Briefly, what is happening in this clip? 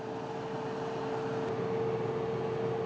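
Big A 2800 floater's 8.3-litre turbocharged straight-six Cummins engine running under load in the field.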